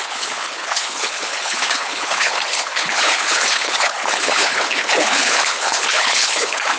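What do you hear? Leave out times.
Water splashing and sloshing around the legs of people wading through a shallow river, over a steady rush of running water. Later, irregular crunching steps on loose river stones.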